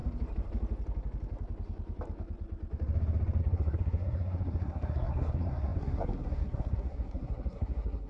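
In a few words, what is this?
motorcycle engine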